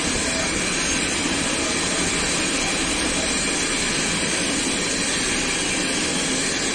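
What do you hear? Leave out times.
A train running past with a steady, even noise that holds at one level throughout.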